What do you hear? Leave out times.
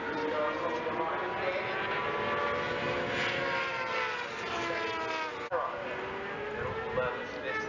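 600cc racing motorcycles passing through a corner, several engine notes overlapping, climbing and falling in pitch as the riders work through the gears.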